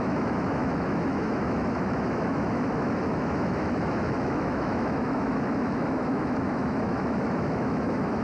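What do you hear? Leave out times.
Steady driving noise of a car moving at road speed: engine hum mixed with tyre and wind noise in one even rush that does not change.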